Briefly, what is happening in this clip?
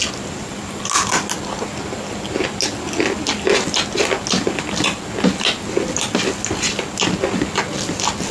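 Close-up eating sounds of a person chewing rice and chicken curry eaten by hand: irregular clicks and smacks of the mouth.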